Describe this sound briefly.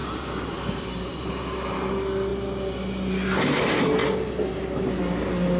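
SANY long-reach excavator's diesel engine and hydraulics running steadily as the long boom works down in the well, a continuous hum with a slight whine that wavers in pitch.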